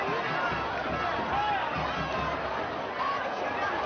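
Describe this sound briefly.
Football spectators in the stands, many voices talking and calling out over one another in a steady crowd babble.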